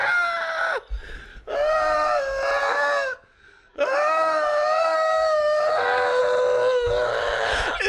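Men laughing uncontrollably in long, high, held shrieks of laughter with a wheezing edge. A short shriek is followed by one of almost two seconds, then a brief silent gasp for breath past the middle, then a single unbroken shriek of about four seconds that sags slightly in pitch near the end.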